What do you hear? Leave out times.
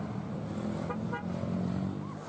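Buses and motorbikes passing on a road.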